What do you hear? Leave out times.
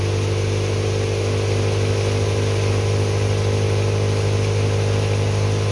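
Wheat thresher running while threshing wheat, a steady, loud mechanical hum with a strong low drone.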